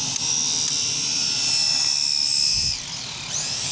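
Radio-controlled model airplane's motor and propeller running with a steady high-pitched whine. The pitch bends and wavers about three seconds in.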